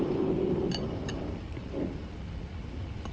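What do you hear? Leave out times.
Metal fork and spoon clinking against a ceramic soup bowl while eating noodle soup: several sharp, ringing clinks.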